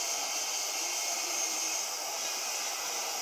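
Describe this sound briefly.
CNC oxy-fuel cutting torch burning through thick steel plate for an 80 mm flange: a steady hiss from the cutting-oxygen jet.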